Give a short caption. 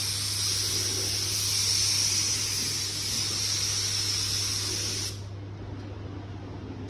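Air-fed gravity spray gun hissing steadily as it sprays 2K car paint.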